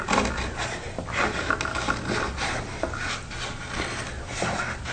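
Chisel plane shaving dried glue flush off the corner of an oak box: a series of short, irregular scraping strokes of the blade across the wood.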